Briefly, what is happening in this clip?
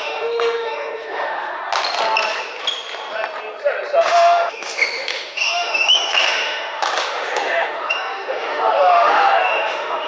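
Badminton rally: sharp racket hits on a shuttlecock, irregular and scattered through, with short squeaks of shoes on a wooden court floor, echoing in a large sports hall. Voices and calls from players and spectators come in at times.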